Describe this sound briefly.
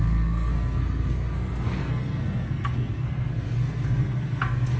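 A motor runs steadily in a low drone.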